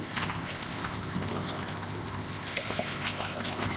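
Water trickling and splashing beside a trolling fishing boat, over the steady low hum of its motor.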